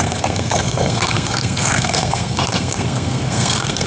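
Scissors snipping slits into a folded paper postcard: several faint, short snips at irregular intervals.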